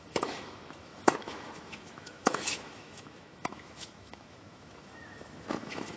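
Tennis ball struck by rackets and bouncing on a hard court during a rally: a series of sharp pops, with the loudest strikes about a second and a half and two seconds in, and fainter ticks in between.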